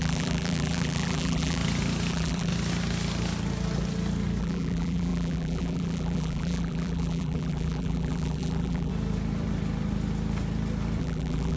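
Small wooden boat's engine running steadily under way, with the rush of water and wind; the hiss of spray and wind eases about three seconds in.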